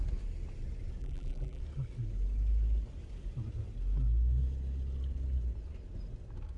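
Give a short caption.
Low rumble of a car driving, swelling and easing several times.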